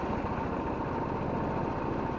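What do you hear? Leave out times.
A boat's engine running steadily at an even speed while the boat is under way.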